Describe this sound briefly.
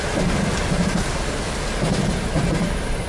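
Passenger train running on jointed rail.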